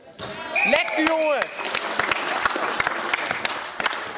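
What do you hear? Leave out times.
Indoor korfball play on a sports-hall court: the ball bouncing, sneakers squeaking on the floor and players calling, all echoing in the hall.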